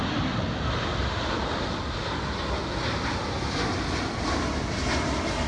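Jet airliner climbing out after takeoff: loud, steady jet engine noise with a deep rumble and a faint whine that slowly falls in pitch as it moves away.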